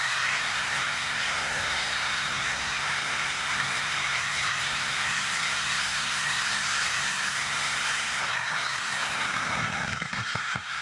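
Hybrid rocket motor firing on a static test stand: a steady, loud roar of rocket exhaust. Near the end the roar turns uneven with a few sharp pops and weakens as the burn tails off.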